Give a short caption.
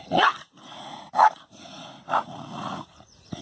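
Dog growling at its own reflection in a mirror.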